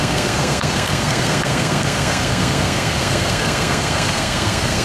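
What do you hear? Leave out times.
Steady rain falling in a thunderstorm, an even hiss.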